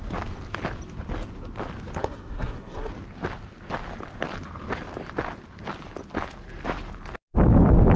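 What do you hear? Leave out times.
Footsteps crunching on a gravel and dirt trail at a steady walking pace, heard from the walker's own position.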